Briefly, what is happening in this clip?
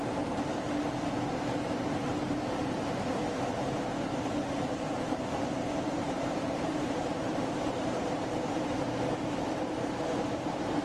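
Elgin Whirlwind MV vacuum street sweeper running with an unbroken, steady drone while its debris hopper is raised to the dump position.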